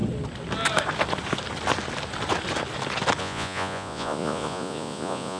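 Many quick, irregular footfalls from a group of players bounding on a rubber running track, with indistinct voices in the background.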